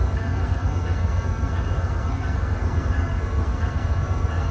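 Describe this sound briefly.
SunRail diesel-hauled commuter train at the station platform: a steady low drone from the locomotive, with thin high squeals of steel wheels on the rails.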